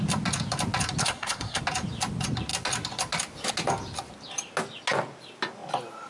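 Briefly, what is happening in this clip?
A quick run of light metallic clicks and knocks from working a bottle hydraulic jack in a press frame and pulling out its pump handle.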